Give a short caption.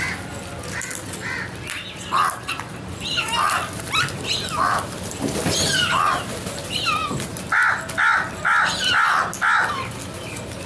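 House crows cawing.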